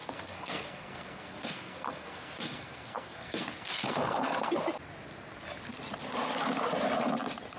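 A run of sharp knocks, about one or two a second, followed by two longer noisy scraping bursts of about a second each.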